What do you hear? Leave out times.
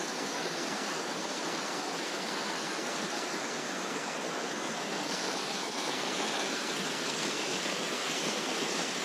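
River water rushing in a steady, even stream.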